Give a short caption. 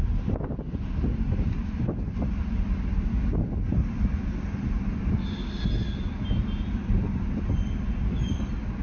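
Traffic heard from a moving vehicle.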